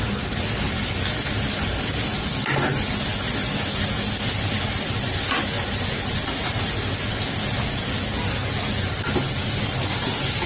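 Chopped onion, ginger and green chillies frying in a non-stick kadai with a steady sizzle. A steel spoon knocks against the pan three times, the first, about two and a half seconds in, the loudest.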